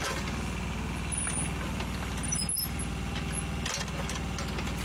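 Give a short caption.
Small diesel engine of an old Hitachi mini excavator running while its boom and bucket are worked, getting louder in stretches under hydraulic load.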